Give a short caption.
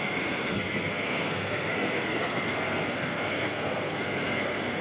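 Model trains running on an exhibition layout: a steady whirring, rumbling run of motors and wheels on track, mixed with the dense background noise of a busy exhibition hall.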